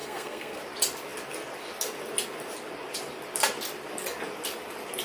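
Two people eating by hand: chewing and wet mouth clicks, scattered about once or twice a second, with a sharper click about three and a half seconds in.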